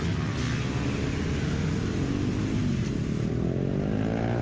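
Motorcycle engine running loudly, its revs climbing steadily from about two and a half seconds in.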